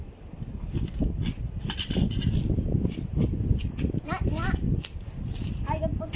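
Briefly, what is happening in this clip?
Wind buffeting the microphone in uneven gusts, with scattered light clicks and knocks.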